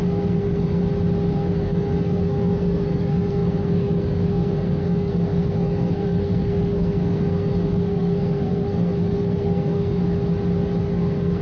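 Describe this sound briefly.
Steady jet engine and airflow noise inside the cabin of an Airbus A320, heard from a seat over the wing.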